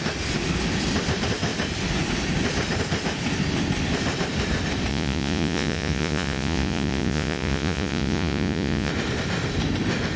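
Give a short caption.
Freight train of tank cars and boxcars rolling past close by: a steady loud rolling noise of steel wheels on rail, with rapid clicking as the wheels pass over the rail joints.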